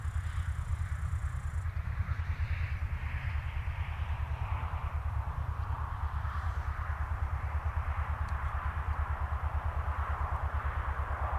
Field, Taavi Tulev, Average day at summer